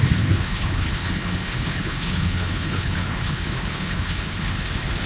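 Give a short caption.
WFL M60 CNC lathe machining a threaded workpiece under flood coolant: a steady, rain-like hiss of coolant spray over machine noise.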